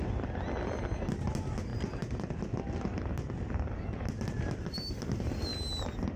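Aerial fireworks display: a dense, irregular run of bangs and crackles from many shells bursting in quick succession.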